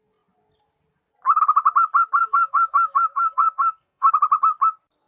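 Zebra dove (perkutut) giving a fast run of short, clipped cooing notes, about six a second, then after a brief break a second shorter run of about five notes. The uploader presents it as a female calling for a male.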